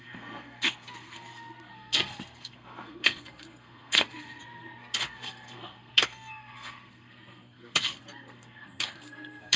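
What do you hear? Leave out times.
A metal digging bar striking stony soil around the base of a moringa stump being dug out.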